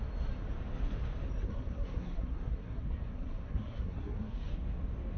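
Shanghai Metro Line 2 train standing at an underground platform with its doors open: a steady low hum from the stopped train and the station, with faint chatter from passengers.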